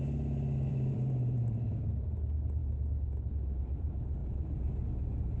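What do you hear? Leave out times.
A 1964 Chrysler 300K's cross-ram 413 V8, heard from inside the cabin while driving, running steadily.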